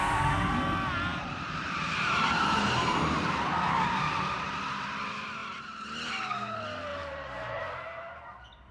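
A car cornering hard: its tires squeal in wavering screeches over the engine revving up and down, and the sound fades away over the last few seconds.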